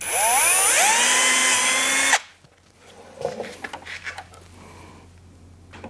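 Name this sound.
power drill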